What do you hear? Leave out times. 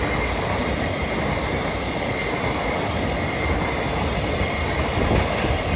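Freight train of container flat wagons rolling past: a continuous rumble of steel wheels on rail.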